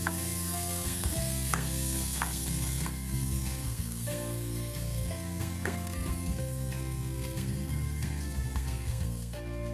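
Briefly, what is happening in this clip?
Onion, tomato, green chillies and whole spices sautéing in oil in an aluminium kadai: a steady sizzle, with a steel spoon stirring and now and then knocking and scraping against the pan.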